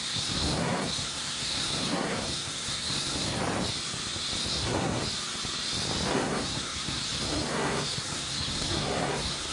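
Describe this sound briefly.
CNC milling machine slotting an aluminium part with its spindle locked.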